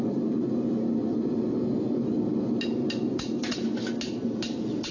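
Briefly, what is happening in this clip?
Propane Devil-Forge furnace burner running with a steady rushing noise, with sharp metallic knocks and clinks over it as a steel ingot mould is tapped to free cast copper ingots into a pot of water.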